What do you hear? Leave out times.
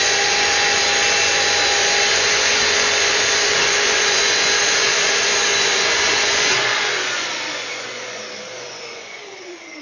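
A few light knocks.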